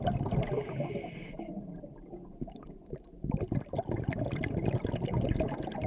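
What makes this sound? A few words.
scuba regulator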